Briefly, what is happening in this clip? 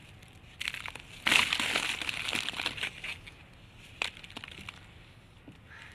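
Dry, gritty red brick sand crushed and crumbled by hand, the grains and lumps showering onto a piece of cardboard and the heap below.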